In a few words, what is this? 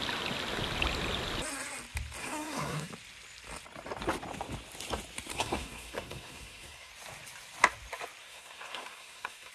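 rain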